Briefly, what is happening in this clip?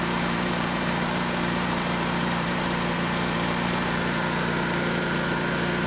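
Engine-driven generator running steadily.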